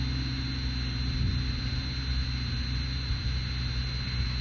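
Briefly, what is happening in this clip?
Landini Mythos tractor's diesel engine running steadily while working a cultivator, its pitch drifting slightly.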